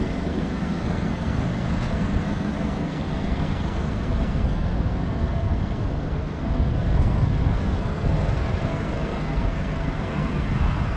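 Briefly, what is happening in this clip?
Steady road traffic noise, a low rumble with no distinct events.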